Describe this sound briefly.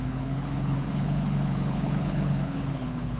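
Mega mud truck's engine running hard under load as it drives through a mud hole.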